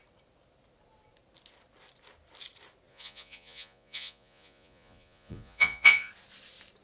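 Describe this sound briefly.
Kitchen handling sounds: scattered crisp crunches and light taps.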